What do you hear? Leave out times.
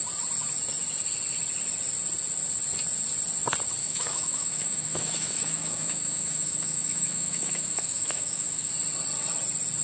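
Insects droning steadily in one high-pitched whine.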